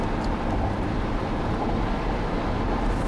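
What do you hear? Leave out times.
Car cruising at highway speed, heard from inside the cabin: a steady rumble of road noise.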